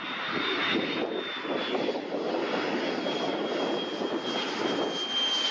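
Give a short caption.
Boeing 727 freighter's three Pratt & Whitney JT8D turbofan engines on a low landing approach, passing close overhead. The engine noise grows louder, with a high whine that slowly falls in pitch as the jet goes by.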